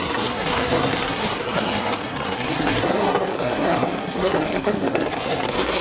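Wind buffeting the microphone aboard a moving boat: a steady rushing noise with no distinct events.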